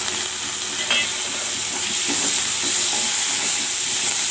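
Dried red chillies and curry leaves sizzling in hot oil in a steel kadai for a tempering. The sizzle jumps up sharply at the start and then holds steady and loud, with a metal ladle stirring and scraping a few times.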